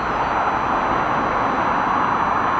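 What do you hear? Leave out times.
Jet airliner arriving to land, its engines a steady rushing roar that slowly fades.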